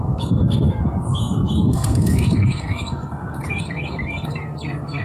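Small birds chirping, ending in a quick run of short descending notes about four a second, over a low outdoor rumble that eases about two and a half seconds in.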